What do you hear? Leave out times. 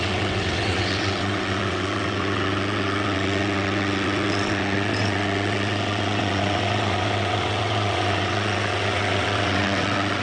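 Off-road 4x4 race vehicle's engine revving up and down repeatedly.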